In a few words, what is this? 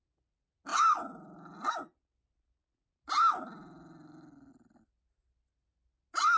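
puppy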